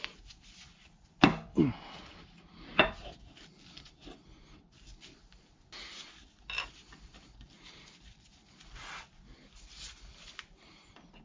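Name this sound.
screwdriver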